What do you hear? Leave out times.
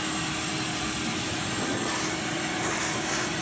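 Ridgid portable wet/dry shop vacuum running steadily, a loud rush of air with a steady hum through it, as its hose sucks dust and debris off a freshly sanded fiberglass boat hull.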